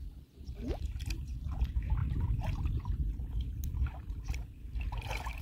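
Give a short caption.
Water sloshing and splashing around the legs of people wading waist-deep through a river, with irregular small splashes and drips over a steady low rumble.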